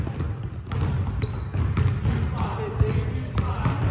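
Basketballs bouncing on a hardwood gym floor, several irregular thuds from more than one ball, with players' voices in the background.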